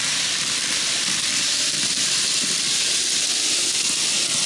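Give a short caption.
N-gauge model electric train, a TOMIX 733-3000 series set, running on TOMIX track: a steady rushing rattle of its wheels on the rails and its motor.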